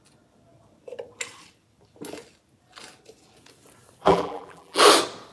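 A man drinking from a bottle: faint handling and sipping sounds, a sharp knock about four seconds in, then a short breathy exhale.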